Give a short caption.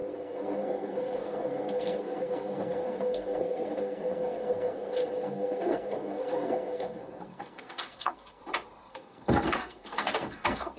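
Hoover Optima OPH714D washing machine's drum turning during the wash.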